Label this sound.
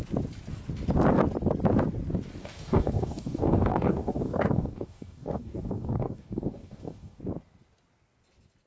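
wind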